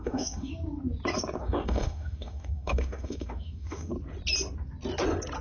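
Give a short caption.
Parrot chicks in a nest box giving short, scattered squeaks and chirps, mixed with small clicks and scratches from the nest litter.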